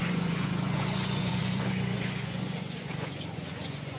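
A small motorcycle's engine running as it passes close by, a steady low hum that fades from about three seconds in as it pulls away.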